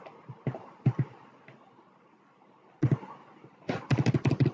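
Typing on a computer keyboard: a few scattered keystrokes, then a quick run of keystrokes near the end.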